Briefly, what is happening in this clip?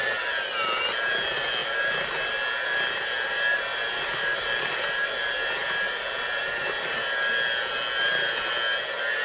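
Electric hand mixer running with its beaters in thick peanut-butter cookie dough, a steady motor whine that shifts a little in pitch as the load changes.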